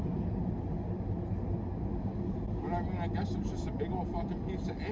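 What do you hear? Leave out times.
Steady low road and engine rumble inside a moving car's cabin, with scattered small clicks and mouth sounds over it.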